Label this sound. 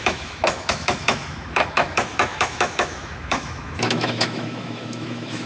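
hammer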